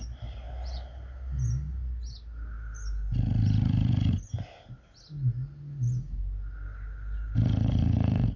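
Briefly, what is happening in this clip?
English bulldog snoring in deep sleep.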